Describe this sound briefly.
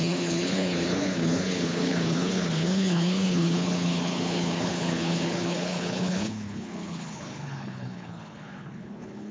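John Deere pro farm pulling tractor's turbocharged diesel engine running flat out under load as it drags the sled, its pitch wavering quickly.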